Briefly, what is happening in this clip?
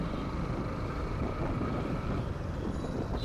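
Honda X-Blade 160 motorcycle's single-cylinder engine running steadily under way in city traffic, with road and wind noise. Several short horn honks cut through it.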